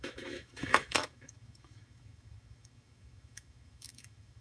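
Metal pick clicking and scraping inside the pin chamber of a brass lock body while fishing for a stuck spring. There is a quick cluster of sharp clicks about a second in, then only a few faint ticks.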